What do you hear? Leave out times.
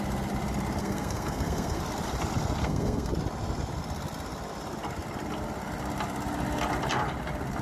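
Diesel engine of a Caterpillar E120B hydraulic excavator running steadily under load as it digs soil and loads a dump truck.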